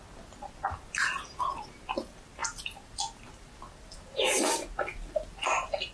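Close-miked wet eating sounds: chewing soft food such as sundae and tteokbokki, with scattered light clicks and one longer, louder wet sound about four and a half seconds in.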